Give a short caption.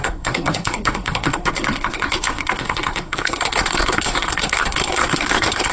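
Fast typing on a Chyron 4044's vintage Key Tronic foam-and-foil linear switches, whose foam pads have rotted away, so the keys bottom out on the bare slider. The steel mounting plate can be heard in each stroke.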